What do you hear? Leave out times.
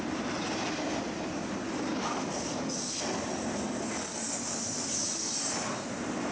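Norfolk Southern freight train 25R passing, led by GE diesel locomotives.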